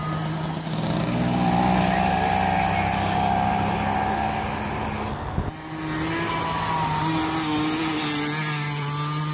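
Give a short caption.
Several small 50cc two-stroke engines, a mini quad, a moped and a scooter, revving hard and racing past close by, overlapping in pitch that climbs and drops as each one accelerates and backs off.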